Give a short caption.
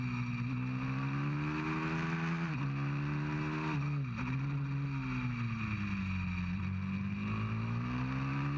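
190cc pit bike's single-cylinder four-stroke engine at racing speed, heard from on board. It revs up and falls back again and again through the lap, with several sudden drops in pitch at gear changes.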